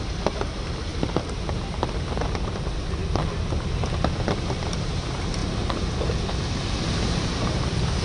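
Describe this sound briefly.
Steady rushing noise of rain and floodwater splashing on a waterlogged road as cars drive through it, with scattered small ticks.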